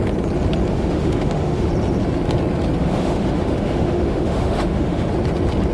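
Ambience track: a steady low rumbling background noise with a few faint clicks and taps scattered through it.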